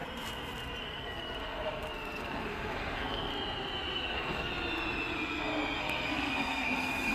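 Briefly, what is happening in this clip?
Warsaw Metro train pulling into an underground station, rumbling along the rails with a high electric whine that falls slowly in pitch as it brakes. It grows louder as the train comes alongside the platform.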